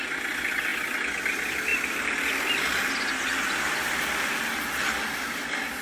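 Small electric motor and gearbox of a homemade toy tractor whirring steadily under load as its wheels churn in wet mud, the tractor stuck and barely moving.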